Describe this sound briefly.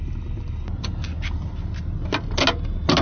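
Plastic and paper plates knocking, clinking and scraping in short, scattered knocks as they are taken out of a slide-out drawer and handled, over a steady low hum.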